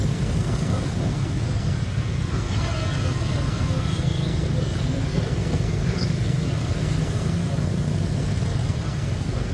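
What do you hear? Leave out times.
Heavy rush-hour street traffic, mostly motor scooters and cars, a steady engine and tyre rumble with short horn toots now and then.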